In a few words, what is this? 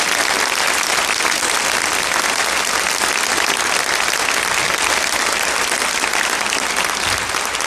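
applause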